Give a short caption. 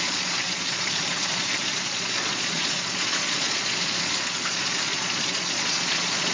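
Pieces of spotted knifejaw frying in hot oil in a wok, sizzling steadily.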